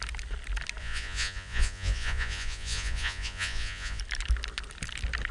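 Skis running over snow, with irregular scratchy clicks and ticks over a steady low wind rumble on the microphone. There are a few heavier thumps, about two seconds in and again past the middle.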